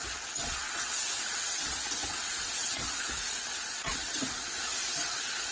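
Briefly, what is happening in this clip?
Onions, green chillies and fresh coriander and mint sizzling in a pot while a spatula stirs them, with scattered scrapes and knocks of the spatula against the pot.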